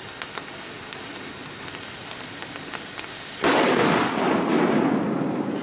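A large firecracker going off with one sharp, very loud bang about three and a half seconds in, followed by a long rolling echo that slowly fades. Two faint ticks come before it.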